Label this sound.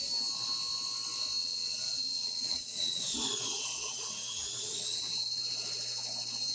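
table saw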